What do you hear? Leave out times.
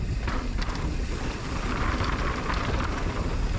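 Wind buffeting the microphone as a mountain bike rolls fast down a dirt trail, with tyre noise and frequent clattering knocks from the bike over bumps.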